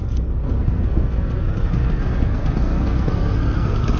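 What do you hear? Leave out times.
Outdoor street noise dominated by a motor vehicle engine running, a steady low rumble.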